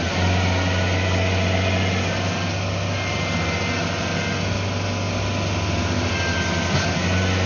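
Engine of a mini rice combine harvester running steadily with an even low drone while the machine is bogged in deep, flooded mud and struggling to pull itself out.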